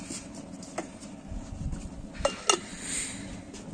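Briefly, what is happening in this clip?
Drink poured from a large glass jar into a ceramic mug.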